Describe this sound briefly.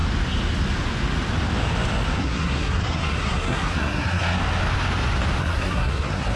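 Street traffic noise.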